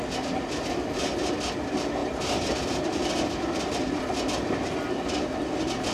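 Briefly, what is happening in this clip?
Passenger train rolling along the track: steady running noise of wheels on rails.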